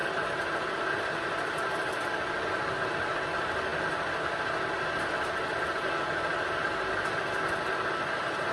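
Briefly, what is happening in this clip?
Ajax gap bed centre lathe running under power with its spindle turning: a steady mechanical running noise with a constant high whine, unchanging throughout.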